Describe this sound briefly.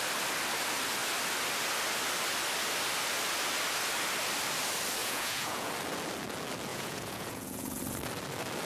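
Helicopter in flight heard from inside the cabin: engine, rotor and airflow noise blending into a steady, even rush.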